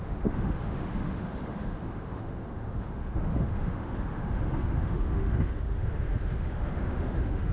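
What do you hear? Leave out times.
Wind buffeting the microphone: a steady, heavy low rumble.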